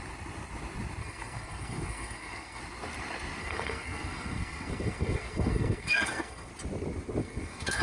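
Jeep Gladiator pickup crawling over a rock ledge: a low engine and drivetrain rumble that swells unevenly as the truck climbs, with a couple of short high squeals near the end.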